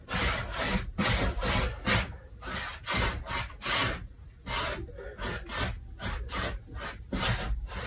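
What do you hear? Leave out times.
A hand rubbing across a large stretched canvas, working the paint in a quick, steady run of scraping strokes.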